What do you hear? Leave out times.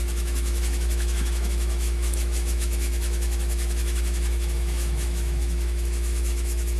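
A steady low electrical hum, with faint quick repeated strokes of a paintbrush working black fabric paint into the weave of a thin cotton-blend fabric.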